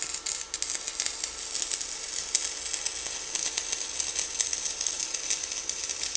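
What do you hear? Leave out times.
Stick (MMA) welding arc from an ESAB OK 46 rutile-cellulose electrode burning at 60 amps.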